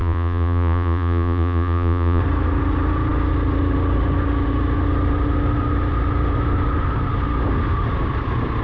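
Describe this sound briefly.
Vehicle engine running steadily while driving, its pitch slowly rising and falling.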